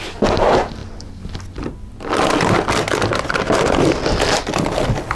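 Plastic snack packaging crinkling and rustling as it is handled and picked up, in two spells: about the first second, then again from about two seconds in.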